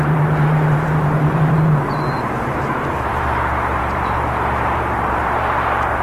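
Jet noise from a departing Boeing 747-8F's four GEnx engines: a steady rushing rumble. A strong low hum in it stops about two seconds in, leaving a deeper rumble.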